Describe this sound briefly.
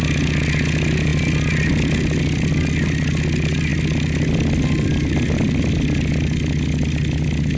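Motorcycle engine running steadily at cruising speed, heard on board the moving bike as a constant low drone with road noise over it.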